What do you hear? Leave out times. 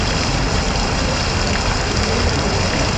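Fountain water splashing steadily into its basin.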